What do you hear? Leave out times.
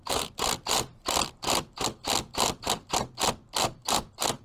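Impact driver with a Torx bit driving a frame-fixing screw through an aluminium window frame into the masonry.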